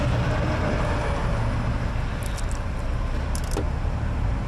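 A few short metallic clicks from a small ratchet tightening an ignition coil mounting bolt, over a steady low background rumble; the sharpest click comes late.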